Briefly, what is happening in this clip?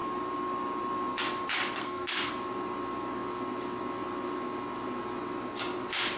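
Small hammer tapping a hand-held, freshly tempered knife blade to straighten it.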